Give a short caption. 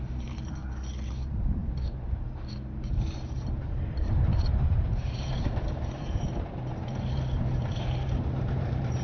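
Steel brick jointer scraping and rubbing along fresh mortar joints as the bed joints are touched up. Under it runs the steady drone of a diesel engine on site machinery.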